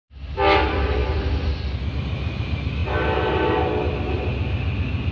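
A train horn sounds two blasts of about a second each, each a chord of several tones, over a steady low rumble of the train.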